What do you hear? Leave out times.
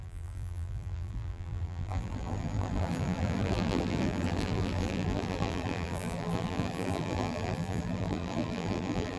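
A diesel-hauled passenger train passing close by.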